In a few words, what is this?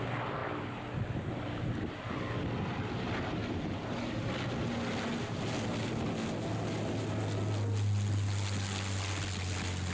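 propeller aircraft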